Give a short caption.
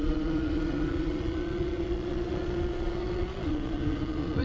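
Rieju MRT 50's two-stroke 50 cc engine running on the move, with wind noise on the microphone.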